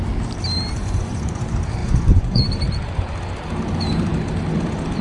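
Steady low hum with a few short high chirps and a dull bump about two seconds in.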